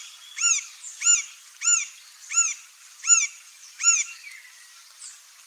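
Green-barred woodpecker calling: a series of seven ringing, arched notes at an even pace of about one and a half a second, stopping a little after three and a half seconds in.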